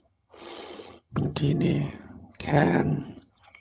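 A soft in-breath close to the microphone about half a second in, then a man's calm voice speaking two short phrases in Thai.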